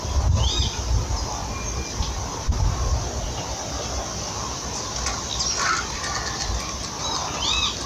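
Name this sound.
bird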